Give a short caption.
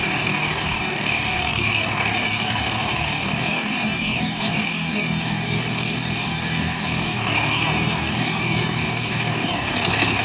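Deutz-Fahr Agrolux 50 tractor's diesel engine running steadily under load while pulling a rotavator through wet paddy mud, its pitch shifting a few times.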